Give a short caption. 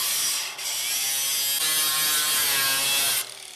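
Angle grinder cutting through a metal siding panel, a steady high whine with a hiss.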